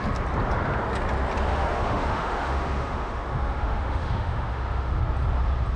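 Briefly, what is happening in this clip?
Steady wind rumble on the microphone of a moving bicycle, mixed with road traffic noise, with a few faint clicks.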